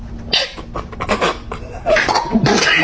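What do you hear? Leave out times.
A man's stifled laughter: short snorts and puffs held back behind his hand.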